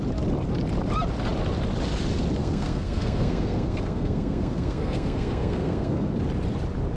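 Strong wind buffeting the microphone of a GoPro on a Hobie 16 catamaran under sail, over the steady rush of water along the hulls, with scattered brief splashes.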